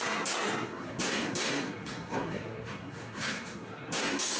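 Handgun shots on an indoor range, about eight in all, mostly fired in quick pairs about a third of a second apart, each followed by a short echo off the walls.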